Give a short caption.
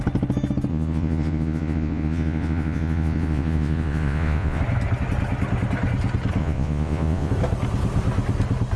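Motorcycle engine idling at low speed with an even, rapid beat.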